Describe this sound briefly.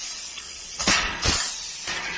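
Pneumatic air blind-rivet gun setting 4.8 mm rivets in steel sheet, one after another: a series of sharp cracks as the rivets are pulled and their mandrels snap, some coming in quick pairs. A steady hiss of compressed air runs beneath them.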